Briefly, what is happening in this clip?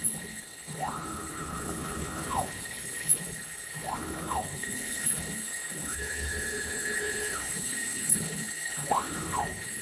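CNC router spindle milling a clear plastic plate with an end mill, with a steady high whine.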